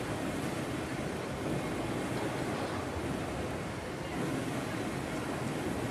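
Wind buffeting the microphone: a steady rushing noise with no clear events.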